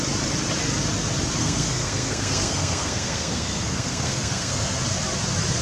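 Steady low rumbling background noise with no distinct events, of the kind given by distant vehicle traffic.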